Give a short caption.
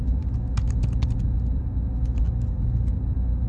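Steady low drone of computer servers under the rapid clicking of computer keyboard typing.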